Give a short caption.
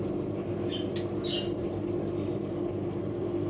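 Front-loading washing machine in its wash phase: the drum motor hums steadily while sudsy water and laundry slosh inside, with scattered small splashes and clicks.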